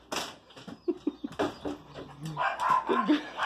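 A Great Pyrenees puppy paws at a patio door's lever handle, giving sharp clicks and knocks from the handle and latch as she opens the door. Short dog whines or yips come in between.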